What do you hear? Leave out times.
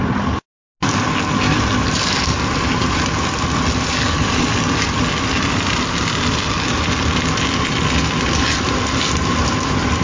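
Risotto sizzling and simmering in a frying pan on a gas stove as it is stirred with a plastic spatula, over a steady low hum.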